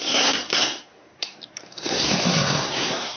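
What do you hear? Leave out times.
Hands handling an anthurium and its potting materials: irregular rustling, crinkling and scraping, with scattered sharp clicks.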